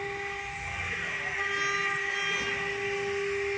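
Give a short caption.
LD-325 CNC wood router's spindle running with a steady whine while its bit cuts a groove in a wooden board.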